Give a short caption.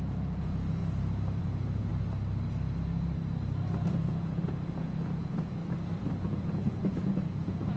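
City street sound: a steady low hum of vehicle engines and traffic, with people talking in the background.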